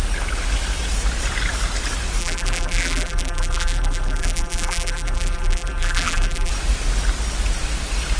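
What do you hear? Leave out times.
Double-bladed kayak paddle dipping and dripping in calm water in irregular strokes as a folding kayak is paddled, over a steady low rumble.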